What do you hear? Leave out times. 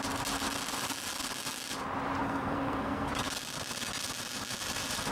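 MIG welder laying weld on sheet-metal tailgate patches: two runs of crackling arc, the first starting as scattered pops that run into a steady sizzle.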